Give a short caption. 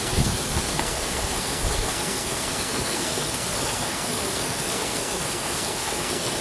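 A steady, even rushing noise.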